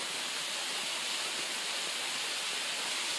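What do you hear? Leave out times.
Small waterfall spilling over rocks.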